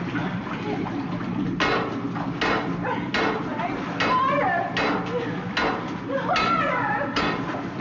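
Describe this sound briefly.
Water pouring steadily into a pool.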